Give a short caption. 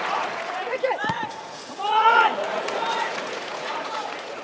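Crowd noise from a small football crowd, with men shouting from the stands or pitch.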